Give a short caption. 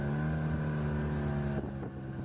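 Arctic Cat ZR 120 youth snowmobile, converted from chain to cogged-belt drive, running under way with a steady small-engine note.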